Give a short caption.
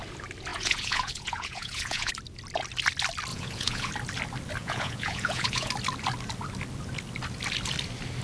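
Water splashing and trickling.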